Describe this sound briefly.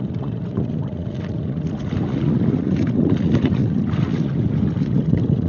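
Wind buffeting the microphone and sea water washing against a small outrigger boat, with scattered light clicks.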